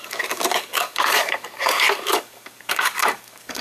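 Clear plastic packaging tray crinkling and rustling in several short, irregular bursts as it is slid out of its cardboard box and handled.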